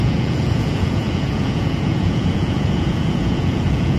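Large mining haul truck's diesel engine running steadily as the truck drives along the haul road, a low, even drone.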